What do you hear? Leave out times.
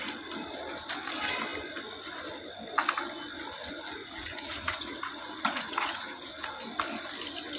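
Damp white sand being crumbled by hand into a plastic bucket, the clumps breaking with many small crackles as the grains pour and splash into the wet slurry below.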